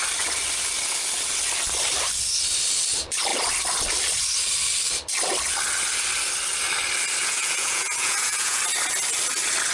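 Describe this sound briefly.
CNC plasma cutter torch cutting quarter-inch steel plate: a steady, loud hiss with a couple of brief dropouts.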